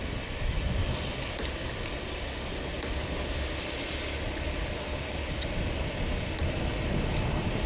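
Honda BeAT automatic scooter running along at road speed, a steady low engine and wind rumble as heard from the rider's position. A few short sharp clicks sound over it.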